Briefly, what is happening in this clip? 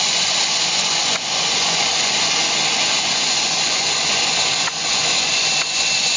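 Airbus A319 jet engines running at taxi power as the airliner taxis in.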